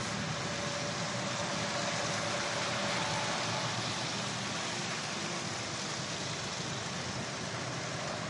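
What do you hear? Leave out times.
Heavy lorries' diesel engines running as the trucks pull slowly past, a steady low rumble with a few engine notes rising and falling, over tyre hiss on wet tarmac.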